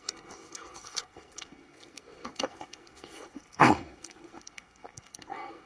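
Close-up mukbang eating sounds: chewing with soft mouth noises and small clicks of metal chopsticks against stainless bowls. About four seconds in there is one loud, sudden sound that falls in pitch.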